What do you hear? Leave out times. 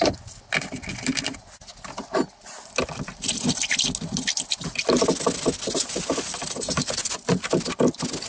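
Vice parts being handled and scrubbed in a plastic tray of degreaser: irregular scraping, liquid sloshing and clicks, with sharp knocks of metal against the tray.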